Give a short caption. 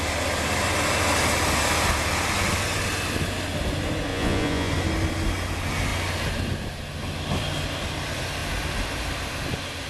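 KiHa 40-series diesel railcar train running under power along the platform: a steady low engine drone.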